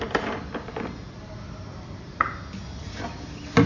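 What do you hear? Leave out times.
Handling noises on a tabletop.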